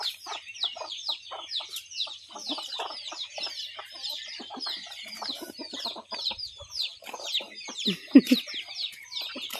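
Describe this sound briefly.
Backyard hens and chicks at scattered grain: a continuous stream of rapid high peeps, with lower clucks in between.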